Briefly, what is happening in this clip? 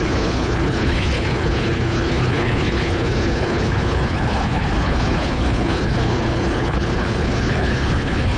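Sodi SR5 rental kart's 390 cc four-stroke single-cylinder engine running hard.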